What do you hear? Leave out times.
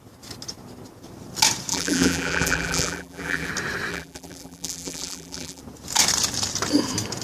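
Hand pruning shears snipping thorns and twigs off a citrus tree.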